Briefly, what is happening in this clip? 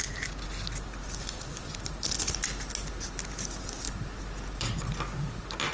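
Small plastic parts from a Kinder Surprise toy capsule and its folded paper leaflet handled by hand: irregular bursts of paper crinkling and rustling with sharp little plastic clicks.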